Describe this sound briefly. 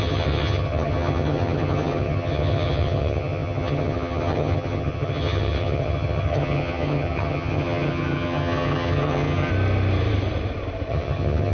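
Suzuki GSX-S125's single-cylinder four-stroke engine running while the bike is ridden, heard from on board.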